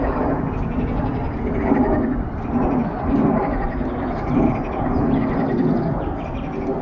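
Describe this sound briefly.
Animal calls.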